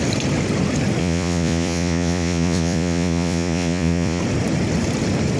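Steady low rush of flowing river water along a stony bank.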